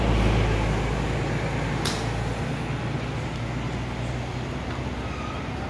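Low rumble of a motor vehicle engine that starts suddenly and slowly fades away, with a single sharp click about two seconds in.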